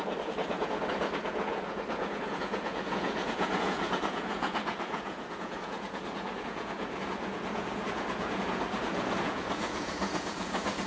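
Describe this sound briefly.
Steam locomotive approaching while working hard, its exhaust heard as a steady, rapid chuffing with hiss.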